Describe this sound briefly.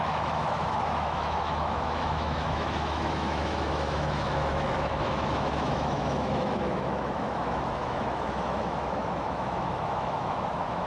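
Highway traffic passing at speed.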